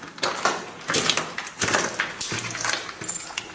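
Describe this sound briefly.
Footsteps crunching and scuffing over rubble and dry leaves on a floor, with irregular clatters of loose debris.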